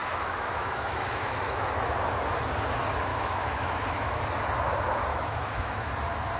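Jet engines of an Airbus A340 running as the airliner rolls along a wet runway: a steady rushing noise with a low rumble and a faint whine that dips and rises slightly.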